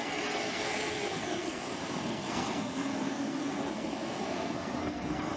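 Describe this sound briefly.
L.A. County Fire crew truck driving past at close range, its engine and tyres loud and steady.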